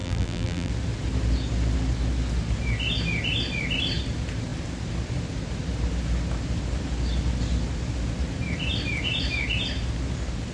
Soundscapes > Nature
BIRDSong-Samsung Galaxy Smartphone, CU Carolina Wren Calls, Other Birds, Rain Nicholas Judy TDC
A carolina wren calling with other birds and rain.